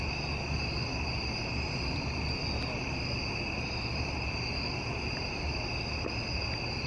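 A steady, high-pitched chorus of crickets over a low background rumble, with one faint tick about six seconds in.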